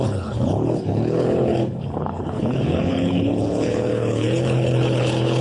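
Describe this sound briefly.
Off-road trophy truck engines revving hard, the pitch climbing and falling as the trucks come up the course.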